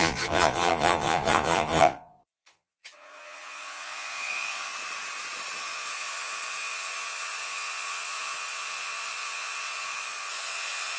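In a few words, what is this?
power tools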